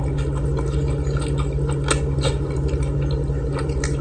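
A person chewing a mouthful of chicken sandwich, with faint mouth clicks every second or so over a steady low hum.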